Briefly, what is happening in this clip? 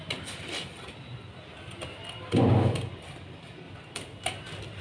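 Scissors cutting through paper: faint, scattered snips and paper rustling.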